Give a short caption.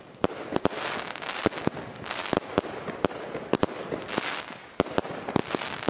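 Consumer firework cake (battery) firing shot after shot, with loud aerial bursts overhead. The firing starts suddenly and goes on as a dense, unbroken run of bangs.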